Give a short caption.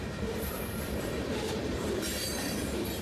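Union Pacific freight train's cars rolling past at speed: a steady, loud rumble and clatter of steel wheels on the rails, with brief high squeals from the wheels now and then.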